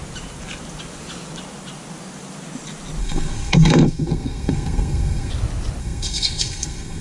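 Knife and hands working a whole fish on a plastic cleaning board as it is gutted: quiet cutting and handling sounds, with one louder thump about three and a half seconds in.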